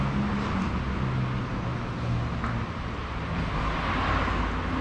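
Street traffic: motor vehicle engines running with a low hum, with road noise that swells about four seconds in, as of a car passing.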